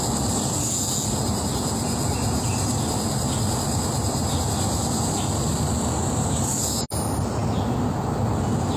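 A steady low rushing noise, with a high, even insect chorus shrilling above it that swells now and then; the sound cuts out for an instant near the end.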